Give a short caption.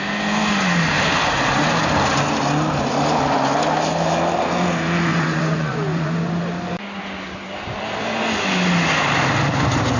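Rally cars at full throttle on a loose gravel stage, one after another. The engine note climbs and drops repeatedly through gear changes and lifts, over the rush of tyres on gravel.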